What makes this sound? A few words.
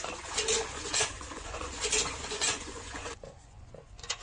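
hand pump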